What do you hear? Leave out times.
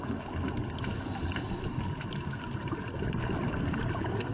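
Underwater ambience picked up by a diving camera: a steady, rumbling rush of water noise with scattered faint clicks.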